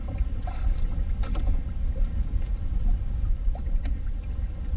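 Steady low rumble of a small fishing boat on the water, with a few short knocks and clicks as the handline is pulled in over the side.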